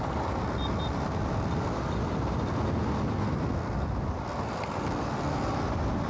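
Riding a motorcycle along a road: the bike's engine running steadily under wind and road noise on a bike-mounted camera.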